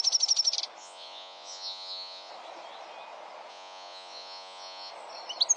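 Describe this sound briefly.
European goldfinch twittering.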